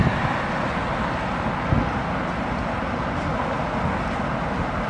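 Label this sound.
outdoor ambience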